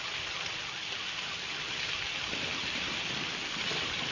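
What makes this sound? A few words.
falling paint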